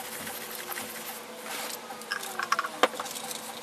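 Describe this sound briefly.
Gloved hands scrubbing the metal housing of a vintage Porter-Cable BB10 belt sander with a cloth and powdered cleanser: rubbing and scraping over a steady background hum and hiss.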